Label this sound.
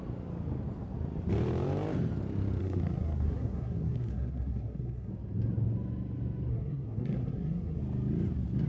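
ATV engine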